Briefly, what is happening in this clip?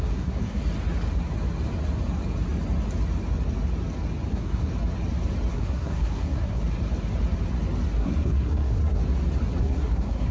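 Steady low rumble of a harbour ferry under way, with wind buffeting the microphone.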